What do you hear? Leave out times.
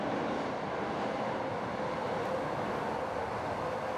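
A long freight train passing at speed on elevated slab track. Its wagon wheels clack repeatedly over the rail joints above a steady rumble of wheels on rail.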